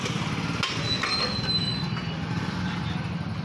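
A vehicle engine running steadily over street noise, with a few light clicks and a short high tone about a second in.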